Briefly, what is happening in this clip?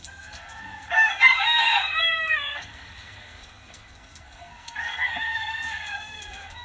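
A rooster crowing.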